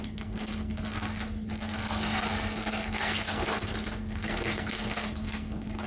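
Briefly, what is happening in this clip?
Glass bangles clicking and clinking against one another as a stack is handled and turned.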